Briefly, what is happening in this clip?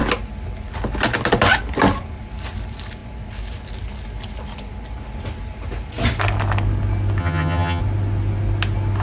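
Kitchen knife chopping an onion on a wooden cutting board, a string of sharp knocks.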